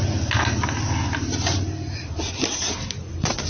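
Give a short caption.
Handling noise of a plastic toy car: scattered light clicks and knocks.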